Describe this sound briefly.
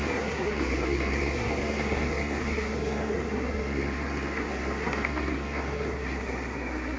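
Hyundai tracked excavator's diesel engine running steadily at working speed.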